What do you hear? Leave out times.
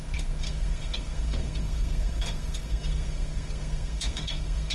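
Irregular light clicks and taps of snack packages and spiral coils being handled while a vending machine is stocked.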